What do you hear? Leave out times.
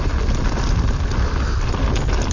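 Wind rushing over the camera microphone and mountain bike tyres rolling fast over a loose, rocky dirt trail, with a constant patter of small clicks from the gravel.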